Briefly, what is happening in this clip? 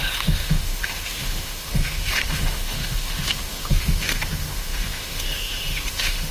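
Kayak paddling: the paddle blades dip and pull through calm water with splashes and drips in an uneven rhythm, over a steady low rumble.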